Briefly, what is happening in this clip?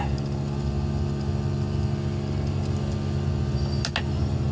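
Steady low hum.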